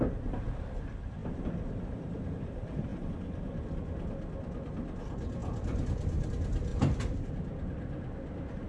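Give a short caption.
Vintage electric streetcars rolling slowly side by side on the track: a steady low rumble from the wheels on the rails.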